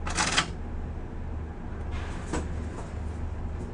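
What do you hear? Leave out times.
Low steady hum of a ship-to-shore container crane's machinery, heard in the operator's cab. Scattered sharp clicks and knocks sound over it.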